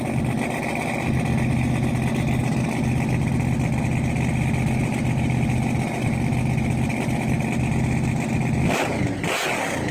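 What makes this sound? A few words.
car engine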